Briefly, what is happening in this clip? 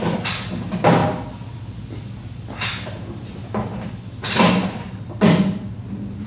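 A pneumatic striker mechanism knocking against a ceramic shell at random intervals: about ten sharp knocks and clunks, unevenly spaced.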